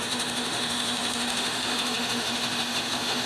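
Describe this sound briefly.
Drill press running with a homemade tapered bit, ground from a flat spade bit, boring a hole to depth in a square wooden block.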